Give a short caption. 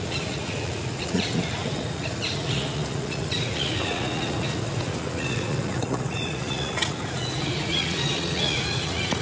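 Outdoor woodland ambience: a steady low rumble with scattered short high chirps and a few sharp clicks.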